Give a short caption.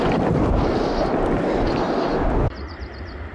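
River water rippling and splashing close to the microphone.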